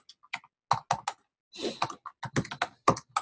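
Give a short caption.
Typing on a computer keyboard: quick runs of key clicks in several bursts, with short pauses between them.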